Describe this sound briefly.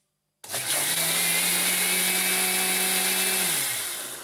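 Mixer-grinder motor churning milk cream and ice water in its steel jar to make butter.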